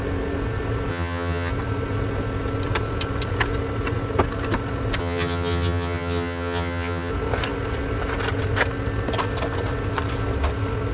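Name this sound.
battery connectors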